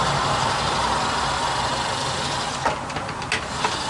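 Technics SL-PD647 five-disc CD changer's carousel motor turning the disc tray, a faint steady whir that eases off after about two seconds, followed by a few short clicks near the end as the mechanism settles.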